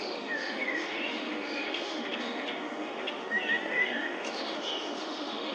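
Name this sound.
songbird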